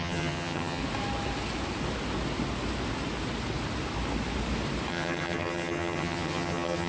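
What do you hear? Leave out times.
Steady hiss of rain with tyre noise from cars on a wet highway.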